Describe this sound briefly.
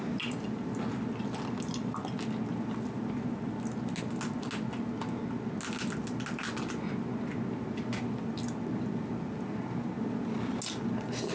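Close-up eating of boiled crawfish: shells cracking and snapping, with wet sucking and slurping of the heads and juice.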